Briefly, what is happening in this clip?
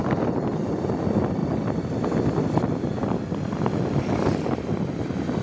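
Steady wind rush and buffeting on the microphone of a moving motorcycle, with the bike's running and road noise underneath.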